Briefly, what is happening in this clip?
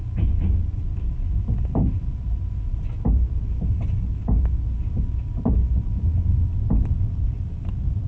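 A passenger train running along an electrified line, heard from inside the carriage: a steady low rumble of wheels on rails.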